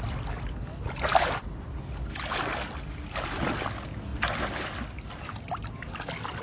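Footsteps wading through shallow floodwater, a splash and slosh with each stride about once a second.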